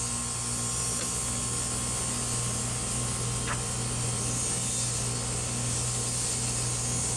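Carrier central air conditioner's outdoor condenser unit running steadily: its top fan blowing air over a steady low hum, with two light ticks about a second and a half and three and a half seconds in.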